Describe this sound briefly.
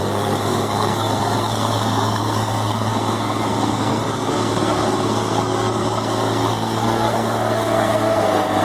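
Mud truck engine running hard at fairly steady high revs.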